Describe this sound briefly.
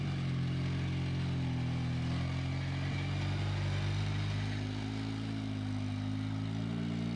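ATV engine running at steady throttle, its pitch holding level.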